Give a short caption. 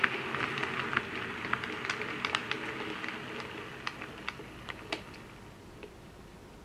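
Model Class 26 diesel locomotive running on the layout's track into the station.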